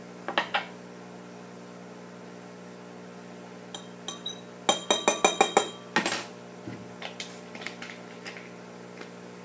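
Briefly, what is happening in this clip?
Glassware being handled: scattered light clinks and knocks of glass beakers and jars.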